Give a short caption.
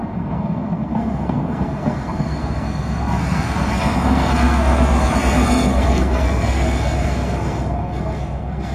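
CrossCountry HST passing through.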